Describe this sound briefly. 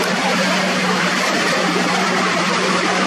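Steady rush of wind and churning, spraying water with a low steady drone underneath, from a center-console boat on outboard motors running hard through choppy waves.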